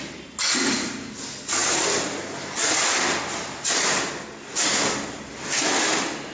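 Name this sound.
hoe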